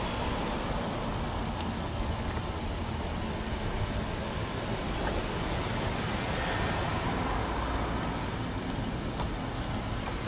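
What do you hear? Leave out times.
Harley-Davidson XR1200's air-cooled V-twin running at low speed as the motorcycle rolls slowly, a steady engine and ride noise.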